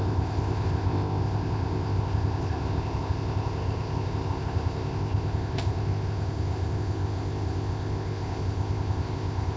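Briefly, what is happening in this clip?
Alsthom diesel-electric locomotive running steadily as it passes, hauling a container freight train. Its engine drone is loud and constant.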